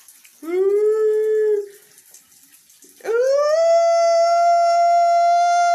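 Two long, loud howling cries: a shorter lower one about a second in, then a higher one that swoops up, holds steady for about three seconds and drops off at the end.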